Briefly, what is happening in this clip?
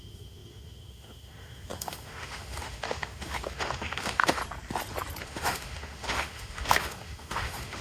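Footsteps on dry leaf litter and twigs along a forest trail.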